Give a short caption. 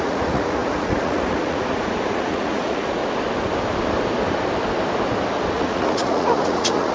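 Steady wash of ocean surf with wind.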